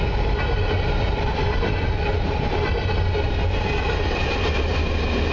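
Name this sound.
freight train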